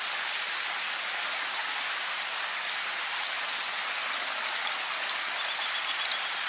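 Rain falling steadily, an even hiss of drops on the street, trees and window.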